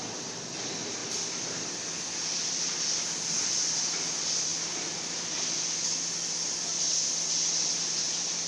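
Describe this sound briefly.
Oxy-fuel cutting torch on a CNC gantry cutter hissing steadily over steel plate.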